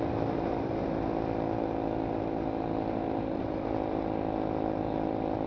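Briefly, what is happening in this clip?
SSR 125cc pit bike's single-cylinder four-stroke engine running steadily under way.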